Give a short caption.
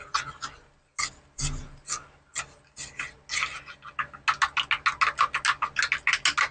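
Steel spoon beating a thin maida-and-water batter in a plastic bowl, scraping and clicking against the sides.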